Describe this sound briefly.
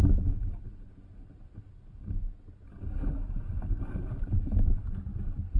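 Low, uneven rumble and knocking of a small fishing boat on the water.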